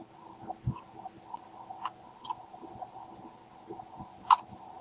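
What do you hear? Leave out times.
Computer keyboard keys and mouse buttons clicking.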